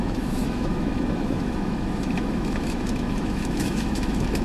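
Car driving slowly over a dirt yard strewn with dry leaves: a steady low rumble of engine and tyres, with scattered crackling and snapping under the wheels over the second half.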